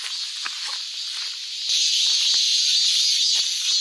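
A steady, high-pitched insect chorus of summer forest insects, louder from about two seconds in, with faint footsteps on a dirt trail.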